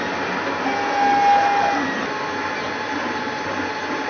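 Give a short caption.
LulzBot FDM 3D printer printing PLA parts: its stepper motors whine in shifting tones as the print head moves, over the steady hum of its cooling fans.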